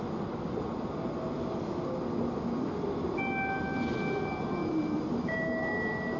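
Escalator running: a steady mechanical rumble of the moving steps and drive, with thin, steady high whines starting about halfway through and another near the end.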